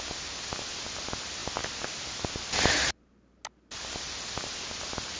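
Steady recording hiss with scattered faint clicks. About three seconds in it swells briefly, then drops out to silence for under a second, broken by a single tick, and comes back before cutting off at the end.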